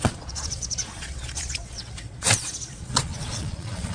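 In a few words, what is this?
hoe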